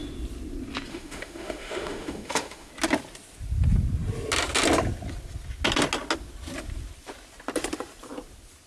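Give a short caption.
Sharp plastic clicks, knocks and small rattles of gear being handled: the latches and clear lid of a red Milwaukee Packout-style organizer box being snapped open and items lifted out onto a truck tailgate. Single clicks.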